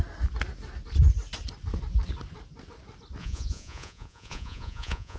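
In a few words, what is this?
footsteps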